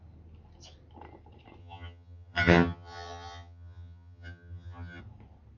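A glass mug with ice knocking against a plastic table as it is picked up: one loud knock about two and a half seconds in, followed by a brief rattle, with small clicks scattered around it.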